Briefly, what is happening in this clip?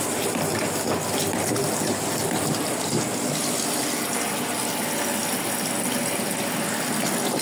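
Brandt 522 top-loading washing machine mid-wash: the drum turns with water sloshing and splashing inside over a steady motor hum.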